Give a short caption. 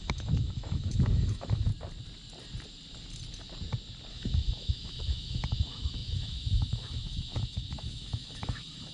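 Footsteps on a concrete sidewalk with irregular clicks and rattles as a dog is walked on a leash.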